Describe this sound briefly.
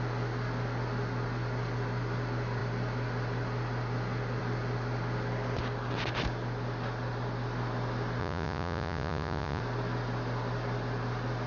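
A steady low machine hum with a hiss over it, like a ventilation fan running.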